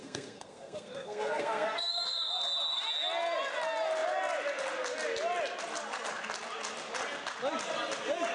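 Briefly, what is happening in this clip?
Wrestlers' bodies thudding on the mat.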